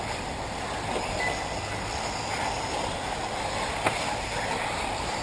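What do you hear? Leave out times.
1/8-scale electric off-road RC buggies running around a dirt race track, heard from a distance as a steady noisy hiss.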